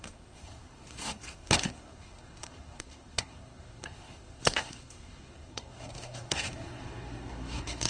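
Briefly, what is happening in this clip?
Hand carving tool paring thin shavings from a walnut spoon handle: a long run of sharp, irregular cutting snicks and scrapes.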